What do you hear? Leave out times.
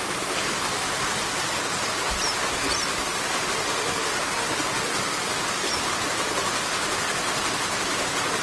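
Steady rushing hiss of running water, with a few faint, high bird chirps now and then.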